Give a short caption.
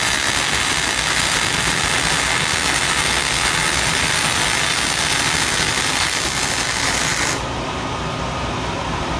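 MIG welding arc crackling steadily as the wire feeds into a fillet weld.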